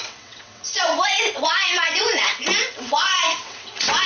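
A child's voice talking, words unclear, from about a second in until shortly before the end.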